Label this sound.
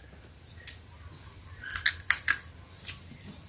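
rooster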